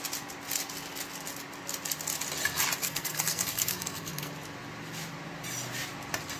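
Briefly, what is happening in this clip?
Metal spatula scraping and clinking against a frying pan as macaroni is stirred.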